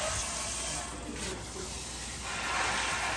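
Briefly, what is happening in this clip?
Water from a kitchen faucet's pull-down sprayer pouring onto a potted plant's leaves and soil in a stainless-steel sink, growing louder and softer by turns as the stream moves.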